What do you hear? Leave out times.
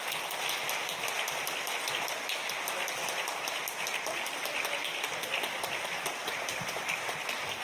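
Audience applauding steadily in a concert hall.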